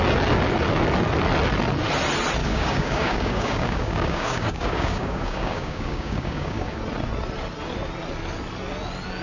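Heavy wind and riding noise from a Yamaha R15M motorcycle at speed, cutting in suddenly and easing gradually as the bike slows from about 116 km/h.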